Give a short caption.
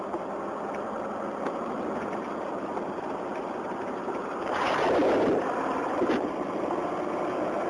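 Hail and rain pelting down as a steady noise, with scattered sharp hits of hailstones striking.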